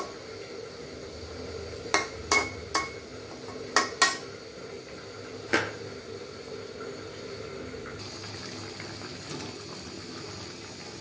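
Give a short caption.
Metal spatula clinking and scraping against a metal kadai while stirring a simmering fish curry: a scattered series of sharp clinks.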